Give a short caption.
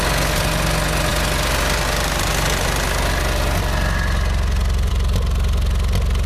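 International tractor engine idling steadily.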